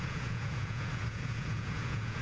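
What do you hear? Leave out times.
Motorcycle ridden on the highway, heard from the rider's helmet.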